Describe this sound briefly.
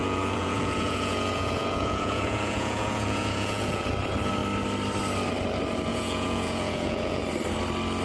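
Engine-powered brush cutter running steadily, its engine speed rising and falling slowly as it works through grass.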